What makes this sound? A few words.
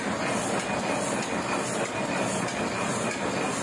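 printing press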